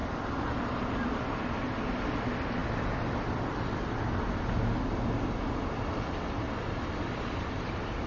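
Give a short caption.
Steady outdoor rumble of distant traffic.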